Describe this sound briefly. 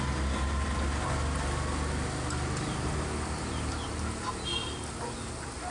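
Unniyappam batter balls frying in bubbling coconut oil in a multi-cup unniyappam pan: a steady sizzle over a low rumble, with a few short high chirps scattered through.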